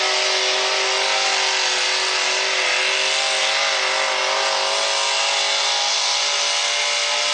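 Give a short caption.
V8 engines of hot rod pulling tractors running at high revs under load down the pulling track.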